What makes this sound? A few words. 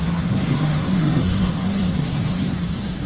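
engine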